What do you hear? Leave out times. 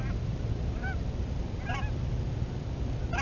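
A flock of geese honking: many short, overlapping calls throughout, over a steady low rumble.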